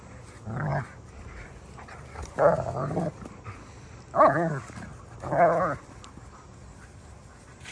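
A dog giving four short, pitched, strained calls in a scuffle with another dog.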